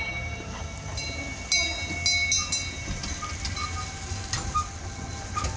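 Steady low rumble of a running vehicle, with high squealing tones over it, strongest about two to three seconds in.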